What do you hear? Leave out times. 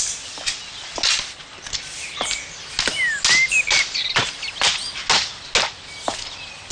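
Footsteps in hard shoes and the taps of a walking cane on cobblestones, an irregular run of sharp clicks.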